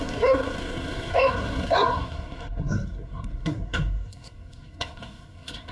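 A dog barking three times in quick succession over a steady hum, then scattered clicks and knocks after the hum stops.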